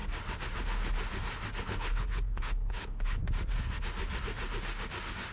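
Terry-cloth towel rubbed hard back and forth over a boat's felt-like upholstery fabric, a quick rasping scrub that stops just before the end. The towel is wiping away the cleaner and the loosened dirt.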